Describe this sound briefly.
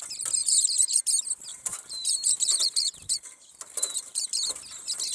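A flock of white-eyes chattering at a feeder, a dense run of rapid high twittering chirps with fluttering wings as birds land, jostle and take off.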